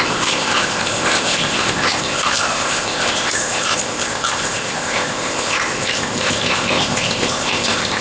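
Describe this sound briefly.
Steady trickling of aquarium water with a faint steady hum, overlaid by irregular small clicks and smacks of eating by hand from plates.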